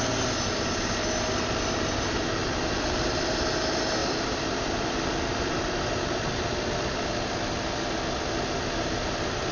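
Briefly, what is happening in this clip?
Twin-turbo V6 of a 2022 Toyota Tundra TRD Pro with TRD air filters, picked up by a microphone under the hood while driving in sport mode.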